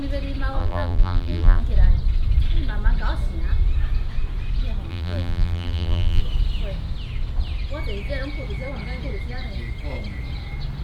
枋山鄉枋山路, Fangshan Township - Small village
Small village, traffic sound, birds sound